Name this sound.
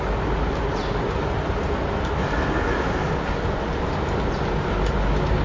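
ambient noise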